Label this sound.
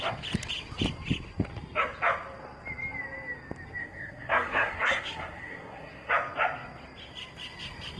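kingfisher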